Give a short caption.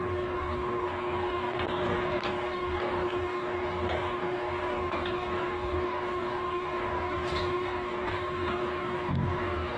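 Fluorescent tube light fixture giving a steady electrical hum made of several held tones.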